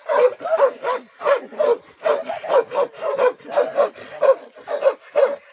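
A large long-haired dog barking over and over, about three barks a second, in a steady run.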